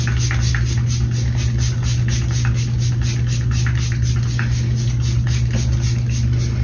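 Pump spray bottle of makeup setting spray misting onto the face in rapid, evenly spaced spritzes, several a second, over a steady low hum.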